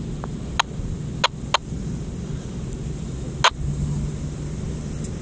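4x4 SUV engine running faintly in the distance as it crawls across a steep sand dune, a low steady hum that firms into a steadier engine note about three and a half seconds in. Four sharp clicks cut through it, the loudest sounds here.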